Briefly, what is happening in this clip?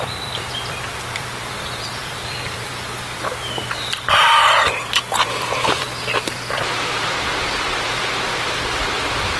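Close-up eating sounds: a run of light chopstick clicks and chewing.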